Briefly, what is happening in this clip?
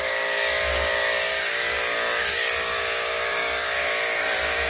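Electric dog grooming clippers running with a steady buzz.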